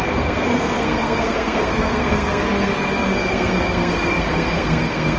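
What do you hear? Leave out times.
Moscow Metro train pulling into the platform and braking, a loud running whine whose pitch falls steadily as it slows, with a steady high squeal over it.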